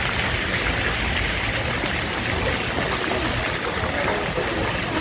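Steady rush of the Neretva river's flowing water, with faint distant voices.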